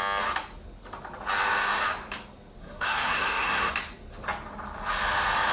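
Electric horn of a Lionel O-gauge toy diesel locomotive sounding in four buzzing blasts, the last one short. Near the end comes the steady rumble of the train running on the metal track, growing louder as it comes close.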